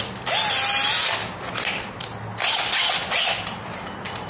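Yellow-and-black cordless drill, its battery just fitted, run with short trigger pulls: one spin of nearly a second with a whine rising a little in pitch, then a few brief blips with clicks about two and a half seconds in.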